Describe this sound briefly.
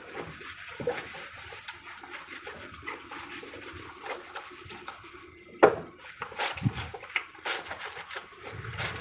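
Water dripping and splashing from a soaked cotton blanket as it is hand-wrung and lifted over a plastic drum of water, with many short drips and splats.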